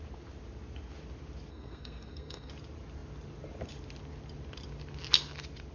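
A sheer organza drawstring pouch being pulled open and handled, with faint rustling and small clicks from the metal pin-back buttons inside; one sharper click about five seconds in.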